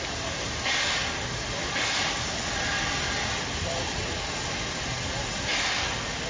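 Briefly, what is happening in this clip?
Standing AD60-class Beyer-Garratt steam locomotive 6029 hissing steam steadily.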